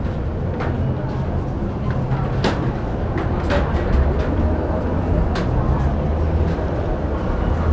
Helsinki, Finland - Central Rail Station - VR-